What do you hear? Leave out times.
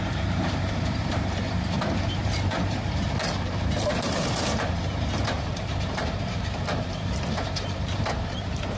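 New Holland TD90 tractor engine running steadily while it drives a New Holland BC5050 small square baler.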